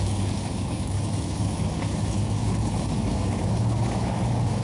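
Steady low mechanical hum with a hiss of noise over it, running without a break.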